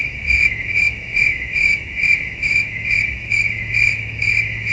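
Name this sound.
cricket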